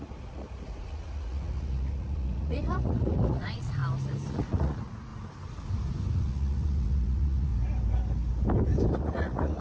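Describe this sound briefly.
Cabin noise of a 2020 Hyundai Veloster Turbo on the move: a steady low rumble of tyres and engine, with small knocks and rattles.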